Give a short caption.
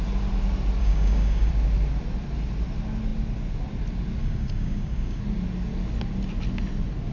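A steady low rumble.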